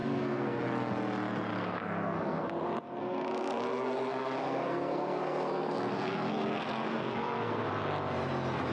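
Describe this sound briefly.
BMW M3 race cars' V8 engines at racing speed, several at once, their pitch climbing through the gears and dropping on downshifts.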